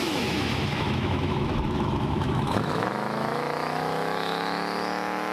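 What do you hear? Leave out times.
Drag-race cars' engines revving and accelerating hard, pitch sweeping up and falling away several times, with tires squealing as they spin.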